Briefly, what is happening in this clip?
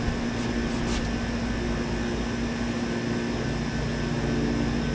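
A steady low mechanical hum holding one constant pitch, with a few faint clicks.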